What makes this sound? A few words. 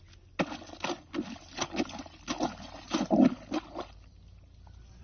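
mud digging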